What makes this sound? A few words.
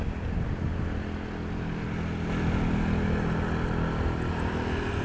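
engine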